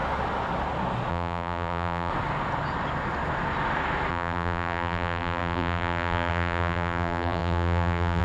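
Steady outdoor background noise with a low engine rumble that grows louder near the end.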